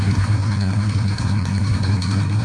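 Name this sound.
motorcycle engine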